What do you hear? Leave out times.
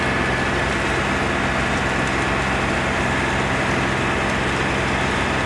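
New Holland 8080 combine harvester running steadily under load while harvesting sunflowers, a constant engine and threshing drone.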